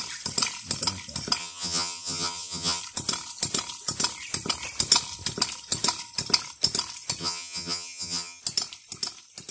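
Homemade hydraulic ram pump's spring-loaded waste valve clacking shut over and over, about three times a second, each stroke the water-hammer pulse of the pump cycling by itself. It fades out near the end.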